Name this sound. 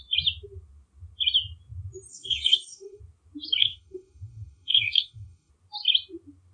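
bird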